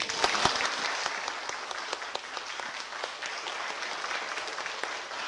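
Audience applauding: clapping begins suddenly just after the start, with a few loud claps close by, then goes on steadily and eases slightly near the end.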